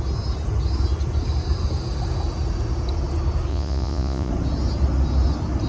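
A fishing reel being cranked steadily to retrieve a lure, a faint whir pulsing about twice a second, over a low rumble of wind on the microphone.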